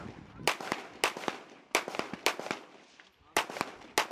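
Series of 9mm pistol shots from an M18 pistol fired on an outdoor range, about seven sharp cracks roughly half a second apart with a short pause past the middle.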